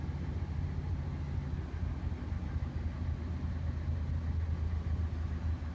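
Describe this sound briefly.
A 2000 Ford 15-passenger van's Triton V8 engine idling steadily.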